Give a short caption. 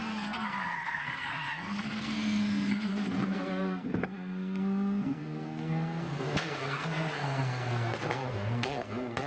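Rally cars at full speed, a Škoda Fabia and a BMW E36 3 Series among them: engines revving high through the gears and dropping sharply on downshifts and braking, over and over.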